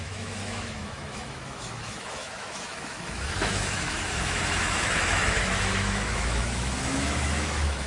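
A motor vehicle's engine running in the street, growing louder with tyre noise about halfway through as it passes close by.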